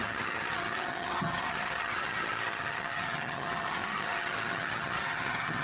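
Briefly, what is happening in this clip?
Upright vacuum cleaner running steadily as it is pushed over carpet, with a steady whine over its rushing noise.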